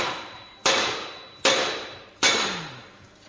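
Four hammer blows on a car's metal exhaust pipe, each a sharp clang that rings and fades, evenly spaced about a second apart: knocking at a joint rusted fast over 30 years.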